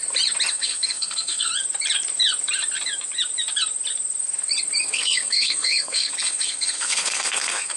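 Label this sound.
chirping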